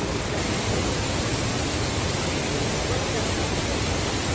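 Steady, loud rushing of a waterfall in flood: muddy floodwater pouring down a rock face and churning in the pool below.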